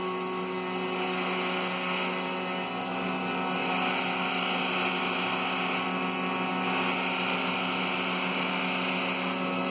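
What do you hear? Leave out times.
Maslow CNC's router spinning and cutting a slot through plywood: a steady motor whine with the bit chewing through the wood.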